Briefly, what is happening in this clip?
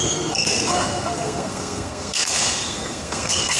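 Badminton rally.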